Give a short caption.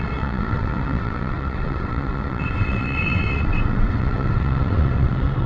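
Riding noise of a Suzuki Gixxer FI ABS motorcycle picking up speed: steady engine and wind rumble on the handlebar microphone.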